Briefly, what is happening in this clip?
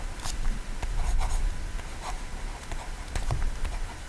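Stylus handwriting on a tablet: faint scratching strokes with scattered sharp taps and clicks.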